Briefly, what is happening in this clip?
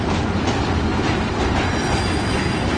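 NIR 111 Class diesel locomotive, with its EMD two-stroke engine, hauling a train of ballast hopper wagons past.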